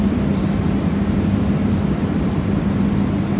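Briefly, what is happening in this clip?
Room tone: a steady low hum under a faint, even hiss, with no speech.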